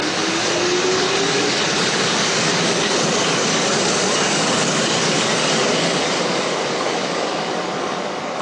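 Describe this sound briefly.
Izuhakone Railway 5000-series electric train pulling away from a standstill.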